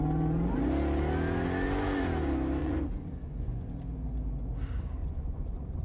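Supercharged 5.7-litre Toyota Tundra V8 in a 4Runner, heard from inside the cabin, accelerating hard under full throttle: the engine note climbs with a thin rising whine above it for about two and a half seconds, then drops away about three seconds in as the throttle closes, leaving a quieter steady cruising drone.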